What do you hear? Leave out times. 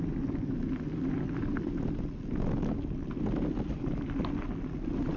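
Riding sound of a Specialized Turbo Kenevo SL e-mountain bike on a forest trail: a steady low rumble of wind buffeting the microphone and tyres rolling over dirt, with scattered sharp knocks and rattles from the bike over bumps.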